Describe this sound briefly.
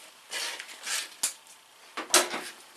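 Irregular clunks, sharp clicks and short bursts of rustling or scraping, as of things being moved and handled.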